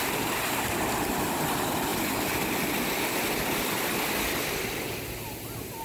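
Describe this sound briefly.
Small waves breaking and washing up a sandy beach.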